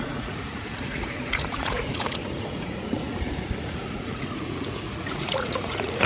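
Swimming-pool water sloshing and lapping as a plastic toy shovel moves through it, with a burst of splashing and dripping near the end as the shovel lifts out of the water.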